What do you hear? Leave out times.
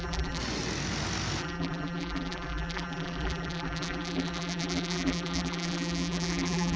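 Heavy diesel engines running steadily: a Hyundai HL770-7 wheel loader and farm tractors.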